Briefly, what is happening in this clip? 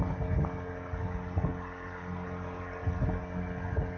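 Motorboat engine running at a steady speed.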